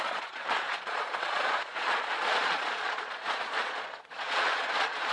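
A dense crackling hiss packed with small clicks, dipping briefly about four seconds in.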